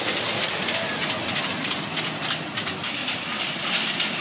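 Small amusement-ride train rolling on its circular track, a steady rumble with the wheels clicking and clattering on the rails.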